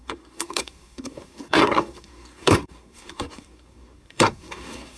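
Hard plastic clicks and knocks from a Pittsburgh socket set's molded carrying case being handled and its latches snapped open: several separate sharp snaps, the loudest a little under two seconds in, near three seconds and about four and a half seconds in.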